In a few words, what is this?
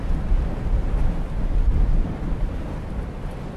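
rushing noise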